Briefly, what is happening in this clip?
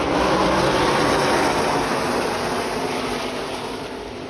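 A pack of V8 stock-car race trucks running past at speed, the combined engine noise fading steadily as they pull away.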